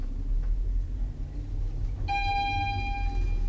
cologne - bonn, airport, automatische tuer
soundmap: köln/ nrw
automatische tür im zugangsbereich von der parkebene, abends
project: social ambiences/ listen to the people - in & outdoor nearfield recordings - listen to the people
5 June 2008